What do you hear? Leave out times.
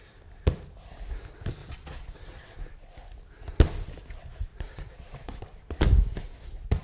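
Sticky rye bread dough being kneaded and punched by hand in a plastic bowl: irregular deep thuds and slaps, about half a dozen sharp knocks among softer handling noise.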